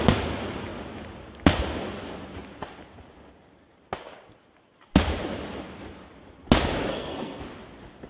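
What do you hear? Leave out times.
Daytime fireworks bursting.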